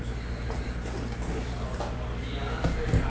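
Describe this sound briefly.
Handling sounds: a few sharp knocks and clinks of hard objects being picked up and set down on a table.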